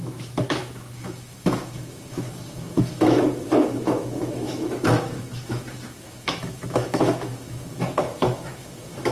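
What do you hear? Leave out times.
Skateboard on a concrete floor: a string of sharp clacks and knocks as the board's tail and wheels strike the floor and a plywood sheet.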